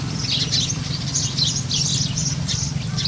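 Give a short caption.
Many small birds chirping over and over, short high calls throughout.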